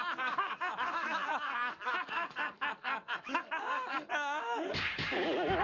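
Several men laughing together, snickers and chuckles overlapping, turning fuller and deeper about five seconds in.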